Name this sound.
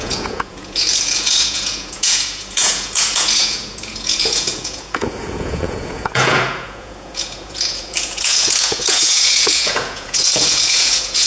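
plastic wrapper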